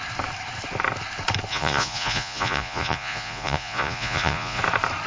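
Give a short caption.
Bicycle rolling fast over a bumpy grass and dirt trail: continuous tyre and rolling noise with many irregular rattles and knocks from the bike jolting over the ground.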